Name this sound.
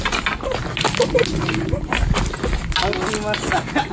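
bell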